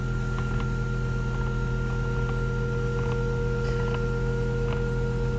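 Snailax shiatsu massage chair pad running its full-back program as the shiatsu nodes roll: a steady electric motor hum with faint, irregular ticks.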